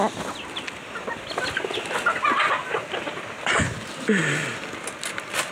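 A flock of chickens clucking and calling while they peck at scattered grain, with short calls here and there, a low falling call about three and a half seconds in, and a sharp knock just before it.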